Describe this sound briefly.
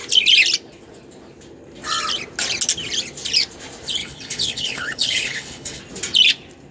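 Budgerigars chirping at close range.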